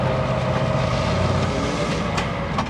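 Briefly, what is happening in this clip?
EMD diesel switcher locomotives running with a steady, pitched drone as they pull away.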